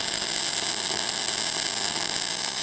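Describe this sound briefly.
Millermatic 255 MIG welder arc in short-circuit transfer on 0.035 wire with 90/10 argon-CO2 gas, with the steady crackling, bacon-frying sound typical of short-circuit welding.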